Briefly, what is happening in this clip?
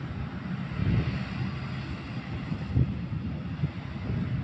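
Philippine Airlines Bombardier Dash 8 Q400's Pratt & Whitney PW150A turboprops running at taxi power.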